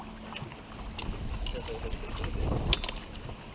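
Wind buffeting the microphone, a steady low rumble, with a faint steady hum under it and a few light clicks about a second in and near two and a half seconds in.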